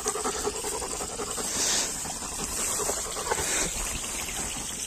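A Georgian shepherd dog (nagazi) panting faintly and quickly.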